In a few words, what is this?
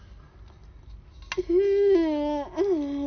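girl's voice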